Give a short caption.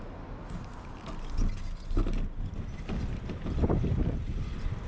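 Riding noise of a bicycle on a paved path: steady rolling rumble and wind on the microphone.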